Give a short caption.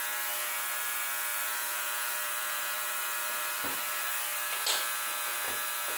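Scattered sharp clicks and taps of small metal parts as a Rochester Model B carburetor is taken apart by hand.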